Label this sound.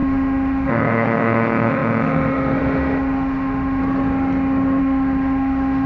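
ship horn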